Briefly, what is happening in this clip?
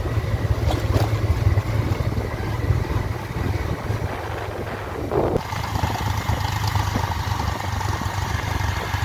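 Motorcycle engine running as the bike rides along, heard from on the bike.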